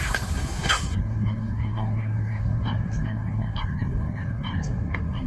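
Water settling just after a fish is released with a splash, then many short honking calls from geese, faint and repeated throughout.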